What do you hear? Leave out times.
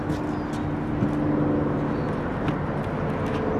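A vehicle engine running steadily in the background, with a few faint clicks over it.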